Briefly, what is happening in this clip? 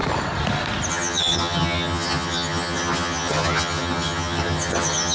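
Tennis balls being struck by rackets and bouncing on the court.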